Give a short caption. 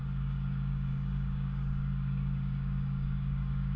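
Ford 460 big-block V8 (7.5 litre) running steadily under the load of towing about 9,000 lb, heard from inside the truck's cab as a steady low drone.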